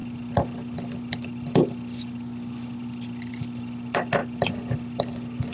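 Small scattered clicks and taps of a Phillips #0 screwdriver working the tiny screws of the EMI shield inside an iPhone 4S, about half a dozen in all, with a faint steady hum behind.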